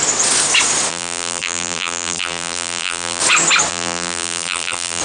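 Tasmanian devils giving short, sharp calls, about nine of them, some in quick pairs, over a steady hiss.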